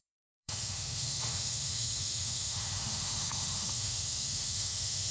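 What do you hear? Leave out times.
Steady high-pitched drone of forest insects, with a low rumble underneath and a few faint clicks.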